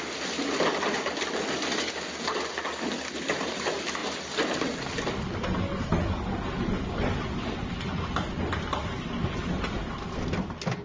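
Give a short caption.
Hail and heavy rain pelting down in a storm, cut between several recordings.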